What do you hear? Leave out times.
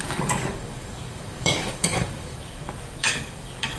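A metal spoon scraping and clicking against an aluminium multi-cup cake mould as cooked cakes are prised out one by one, in short scattered clicks.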